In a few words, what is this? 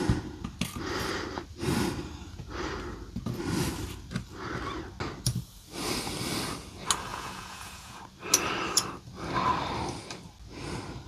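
breathing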